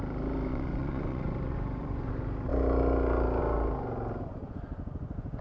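Suzuki DRZ400S single-cylinder four-stroke engine running as the bike rides along a dirt trail, heard from on the bike. The throttle opens and it grows louder a little past midway, then eases off so the separate firing pulses can be heard near the end.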